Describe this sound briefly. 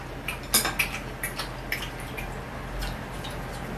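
Eating utensils clicking against dishes during a meal.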